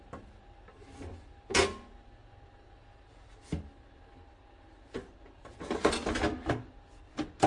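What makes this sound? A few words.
air fryer basket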